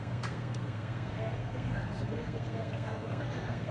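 Steady low hum of the supermarket's air conditioning, under the rustle of a phone's microphone rubbing against clothing and hair as it is carried. A light click about half a second in.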